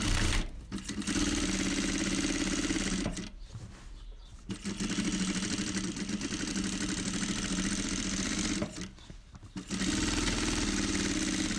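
Electric sewing machine stitching through layered cotton fabric in three runs of a few seconds each, stopping briefly between them. A sharp thump comes just before the first run.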